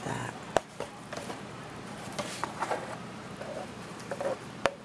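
A serving spoon scooping bread pudding out of a disposable aluminium foil pan: scraping and crinkling against the foil, with a few sharp clicks, one just under a second in and another near the end.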